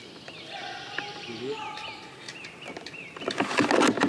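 Small birds chirping, one short call repeated over and over. About three and a half seconds in, a loud burst of sharp clicks and rustling close to the microphone takes over.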